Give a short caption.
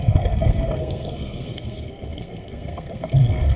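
Muffled underwater water noise picked up by a camera in a waterproof housing moving over the reef.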